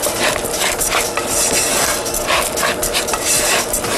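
Spoon stirring dry rice in a metal pot while it is sautéed with onion: faint scraping and rustling of grains with scattered light clicks of the spoon.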